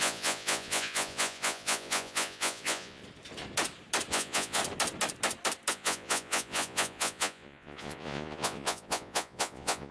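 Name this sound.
bangs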